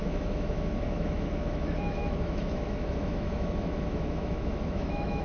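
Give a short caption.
BMC Belde city bus heard from inside the cabin while on the move.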